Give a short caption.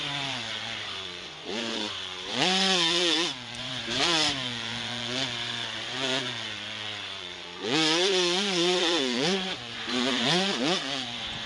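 2009 Kawasaki KX supermini's two-stroke single-cylinder engine revving hard and dropping back, over and over, as the bike laps a dirt circle track; about five loud surges of rising revs, each falling away again. Heard from a helmet-mounted camera.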